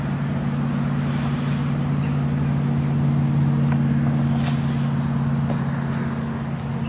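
Steady low engine hum running on without change of pitch, with a few faint clicks over it.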